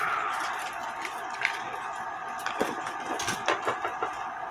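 Scattered light clicks and taps from a clock mainspring and its barrel being handled and fitted together, most of them in the second half, over a steady hiss.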